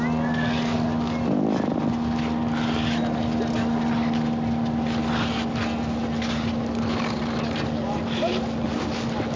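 A loud, rough fart-noise burst lasting about half a second, about one and a half seconds in. It plays over a steady, pitched motor drone that starts at the beginning and continues throughout.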